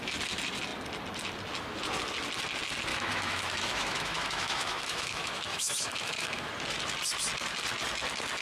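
Close scratching and rustling noise in quick irregular clusters, with two louder crackling bursts about six and seven seconds in.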